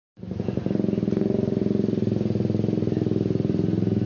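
A small engine running steadily at an even pace with a fast, regular pulse, starting abruptly less than half a second in after a moment of silence.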